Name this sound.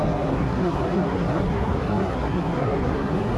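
engine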